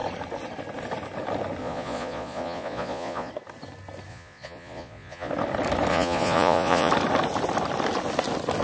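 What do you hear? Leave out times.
Small electric motor of an RC pickup truck running as it tows a line of plastic toy trucks, their hard plastic wheels rattling along a rough concrete path.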